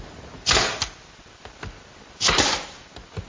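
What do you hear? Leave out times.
Nails being driven into plywood on a wooden frame: a few light clicks.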